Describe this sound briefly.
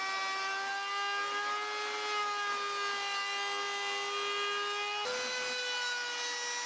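Compact trim router with a flush-trim bit cutting along the edge of a plywood workbench top, its high motor whine dipping a little under load, rising when the cut ends.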